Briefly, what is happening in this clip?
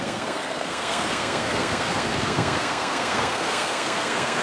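Storm wind and rough, wind-driven waves washing against a sea wall, with wind buffeting the microphone. The noise swells and eases in surges.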